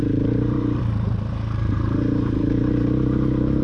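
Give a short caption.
KTM 500 dual-sport bike's single-cylinder four-stroke engine running steadily under way on a trail.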